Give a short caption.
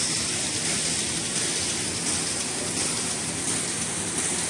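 Automatic high-speed twisted-rope-handle paper bag machine running: a steady mechanical rush and hiss with a regular repeating clatter as it turns out bags.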